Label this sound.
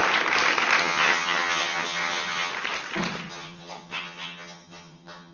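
applause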